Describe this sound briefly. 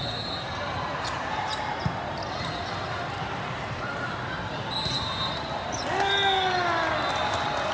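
Indoor volleyball in a large, echoing hall: steady chatter from spectators and neighbouring courts, athletic shoes squeaking on the court floor, and the ball being struck.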